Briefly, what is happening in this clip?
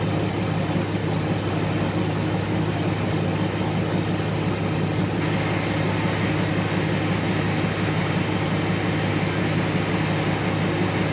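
City bus engine idling while the bus stands still, heard from inside the passenger cabin as a steady low hum.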